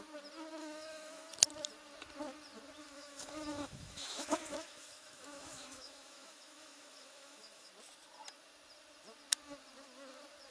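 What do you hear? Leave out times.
A flying insect buzzing, its hum swelling and fading in repeated passes with the pitch wavering up and down.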